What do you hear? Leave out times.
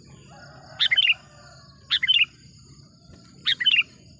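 Sooty-headed bulbul calling vigorously.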